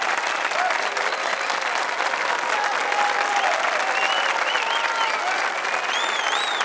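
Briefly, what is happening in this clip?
Audience applauding steadily, with a few voices calling out and cheering over the clapping.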